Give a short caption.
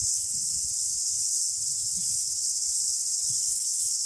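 Continuous high-pitched chorus of insects, steady and even throughout, with faint irregular low rumbles underneath.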